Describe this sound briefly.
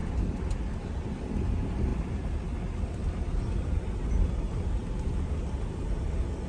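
Ford F-150 pickup rolling slowly along a dirt road, heard from inside the cab: a steady low rumble of engine and tyres on the dirt.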